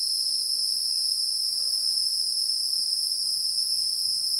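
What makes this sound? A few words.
insects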